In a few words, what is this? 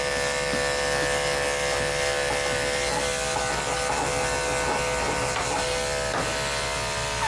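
hair clipper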